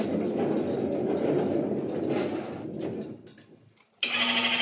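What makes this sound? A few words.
electric motor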